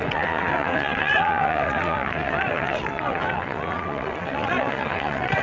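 Many voices of spectators and players shouting and calling indistinctly across a soccer field, with a couple of sharp knocks of a ball being kicked near the end.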